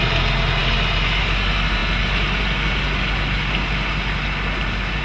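Water rushing and splashing around the tyres of an Isuzu D-Max pickup as it wades slowly through a shallow crossing, its 1.9 common-rail diesel engine running low and steady underneath. The sound slowly fades.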